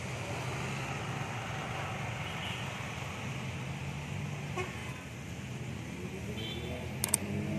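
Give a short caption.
Diesel coach bus engines running in slow street traffic, with a steady low hum.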